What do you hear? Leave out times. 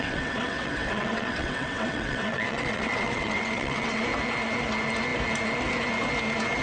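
Electric mixer switched on and running, beating cake batter.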